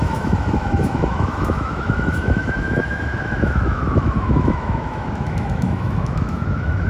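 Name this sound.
siren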